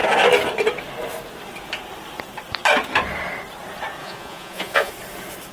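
Aluminium pressure cooker being opened: its lid is twisted free and lifted off, giving a few sharp metallic clicks and clanks, the loudest a little over two and a half seconds in, then a steel ladle knocking against the pot as the cooked grain is stirred.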